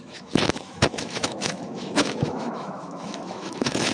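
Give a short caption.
Decal sheet and its paper backing crinkling and rustling close to the microphone as it is peeled apart.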